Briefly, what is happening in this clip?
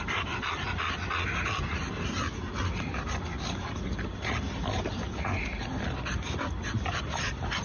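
Pit bulls and an American bully wrestling at close range: steady scuffling and dog breathing and vocal noises.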